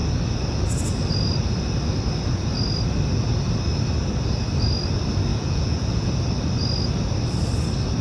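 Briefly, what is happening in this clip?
Steady cricket-like insect chirring.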